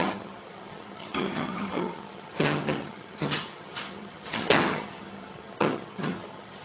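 Microwave oven door opened and shut, with a string of about ten short clunks and knocks as a covered dish of cooked potatoes is taken out and it and its plate lid are set down on the counter; the loudest knock comes a little past the middle.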